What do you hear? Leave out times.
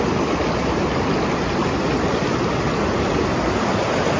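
Shallow rocky mountain stream rushing over stones and riffles in a steady, even wash of water.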